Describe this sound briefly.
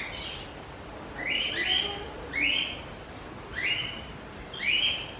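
Small cage birds chirping.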